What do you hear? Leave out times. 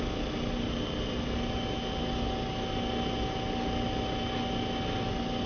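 Steady hiss with a low electrical hum from a nest-cam audio feed.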